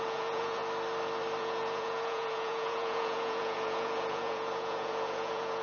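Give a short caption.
Electric jigsaw running with its blade cutting into blue foam board.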